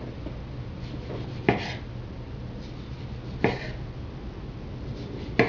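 Chef's knife slicing a tomato on a wooden cutting board: a brief soft rasp of the blade through the tomato, then a sharp knock as it meets the board, three times about two seconds apart.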